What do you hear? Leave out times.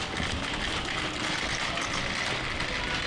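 Wire shopping cart rattling as it is pushed across a tiled floor: a steady run of many small metallic clicks from the wheels and basket.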